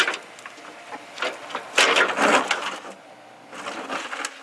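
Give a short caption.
Compact excavator bucket digging a trench, with about five bursts of crunching and scraping as it tears through soil and clods.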